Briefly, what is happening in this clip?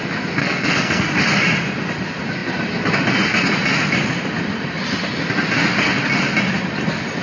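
Freight train of coal hopper cars rolling past on steel wheels.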